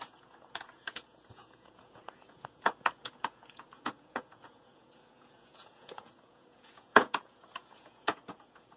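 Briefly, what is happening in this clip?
Irregular clicks and taps of a serving utensil against a disposable aluminium foil pan and bowl as meat sauce is scooped in and spread, with a faint steady hum underneath.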